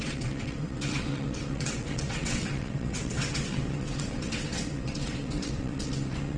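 Sauce-water bubbling in a wok over a gas burner, with a steady low hum underneath and irregular small splashes and crackles as chicken pieces are dropped into the boiling liquid.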